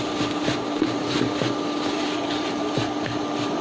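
Wooden spatula stirring and scraping a stir-fried filling around a nonstick pan, in strokes about twice a second, over a steady hum.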